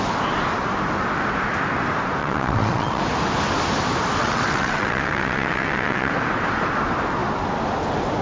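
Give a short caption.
Ship in a storm: a loud, continuous rush of wind and sea whose pitch swells and falls.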